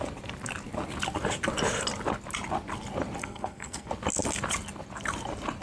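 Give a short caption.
Close-up chewing and mouth sounds of a man eating sticky rice with stir-fried angled gourd and egg.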